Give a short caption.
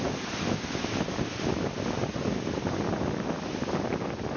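Steady rush of a waterfall in flood, heavy with muddy water.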